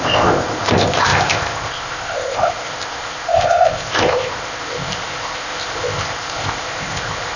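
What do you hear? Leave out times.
Salmon trout splashing and thrashing in shallow water in a tank fed by a wide transfer hose.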